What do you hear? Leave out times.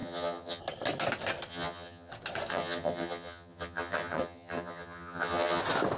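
A plastic bag crinkling and a cardboard toy box rustling and tapping as a vinyl figure is worked back into its box and the boxes are handled. Irregular clicks and rustles.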